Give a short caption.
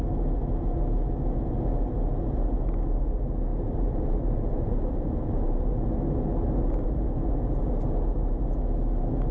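Steady low rumble inside a car's cabin while cruising on a highway: engine hum and tyre noise on the road, unchanging throughout.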